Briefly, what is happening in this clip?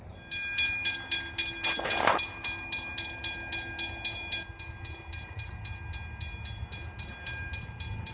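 Freight train of grain hopper wagons rolling past close by, a loud steady rumble with a high ring over it, fading as the train draws away.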